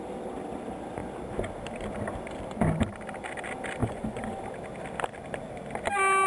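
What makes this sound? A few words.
train horn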